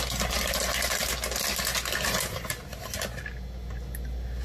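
Plastic bag of shredded cheese crinkling as it is handled and cheese is shaken out of it: a dense run of crackles for about three seconds, then only a few.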